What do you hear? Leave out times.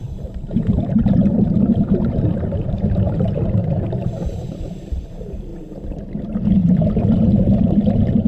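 Scuba diver breathing through a regulator underwater: a brief hiss on each inhalation.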